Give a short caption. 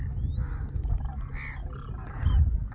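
Distant calls of a large flock of demoiselle cranes, many overlapping short calls.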